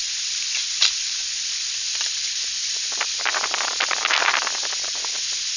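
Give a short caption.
Steady hiss of a rushing creek.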